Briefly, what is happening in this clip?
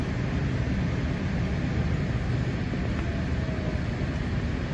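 Cabin noise of a Boeing 787-8 airliner on short final: a steady rush of airflow and engine noise with a faint wavering tone.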